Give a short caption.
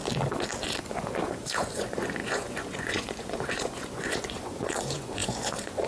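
Close-up chewing of soft, cream-layered rainbow crepe cake.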